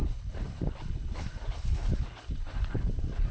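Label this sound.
wind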